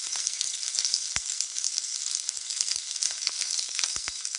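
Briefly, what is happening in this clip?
Fish wrapped in banana leaves (fish pollichathu) sizzling in oil on a hot flat pan.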